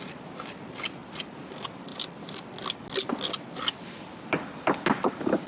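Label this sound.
paint brush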